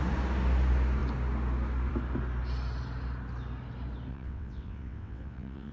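Motor vehicle engine rumble, a steady low hum loud at first and fading away over about four seconds, as of a vehicle passing and moving off.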